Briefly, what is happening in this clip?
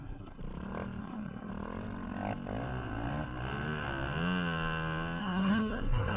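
2002 Yamaha YZ250F's 250 cc four-stroke single-cylinder engine accelerating under way, its pitch climbing and dropping again and again with throttle and gear changes.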